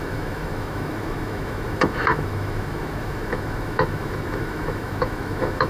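Metal T-slot screws clicking and tapping against the metal milling plate as they are fitted by hand: about six light, sharp clicks spread out, the loudest a little over one and a half seconds in.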